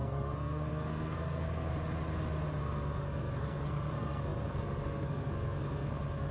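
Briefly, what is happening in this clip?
1978 John Deere Liquifire snowmobile's two-stroke engine running steadily under way.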